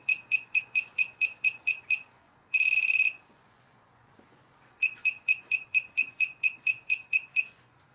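Built-in buzzer of a joystick control box for an Alexmos SimpleBGC gimbal controller beeping: a quick run of about a dozen short high beeps, about four a second, then one longer beep, and the same pattern again about halfway through.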